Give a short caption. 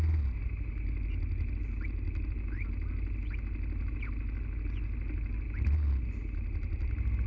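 BMW F650GS motorcycle engine running steadily under way, with wind noise.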